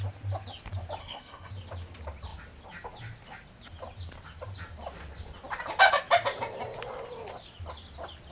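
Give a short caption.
Domestic chickens clucking.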